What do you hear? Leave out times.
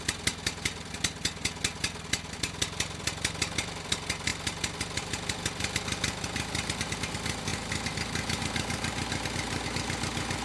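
Tractor engine idling, a steady run with an even, regular chug.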